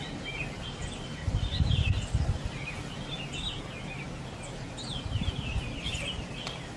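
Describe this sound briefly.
Small birds chirping and twittering in the background, with occasional snips of scissors cutting painted paper and a few low thumps.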